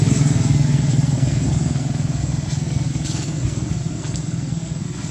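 An engine running steadily with a low rumble that grows slightly quieter toward the end, with a faint high steady tone above it.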